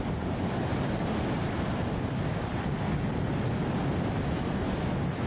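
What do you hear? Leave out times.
Lake Superior waves breaking and washing over flat rock ledges along the shore, a steady surf wash with no letup. Wind buffets the microphone at the same time.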